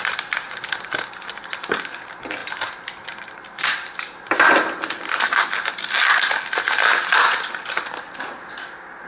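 Trading card pack wrappers being torn open and crinkled by hand, with the crackle of cards being handled. It comes in irregular clusters and is loudest about halfway through.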